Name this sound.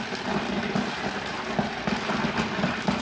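food processor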